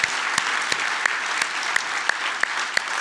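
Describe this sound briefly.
Audience applauding.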